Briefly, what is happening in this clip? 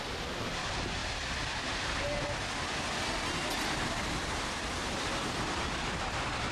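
Steady roar of a large waterfall's plunging water, with wind buffeting the microphone.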